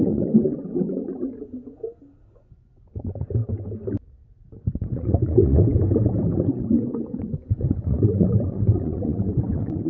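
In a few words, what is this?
diver bubbles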